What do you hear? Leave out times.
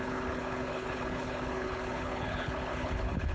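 Diesel engine of a lorry-mounted crane running steadily at a constant speed.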